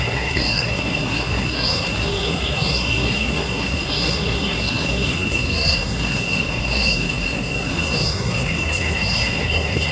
投64號縣道, 埔里鎮桃米里 - Insects and birds sounds
Birds singing, face the woods
Zoom H2n MS+ XY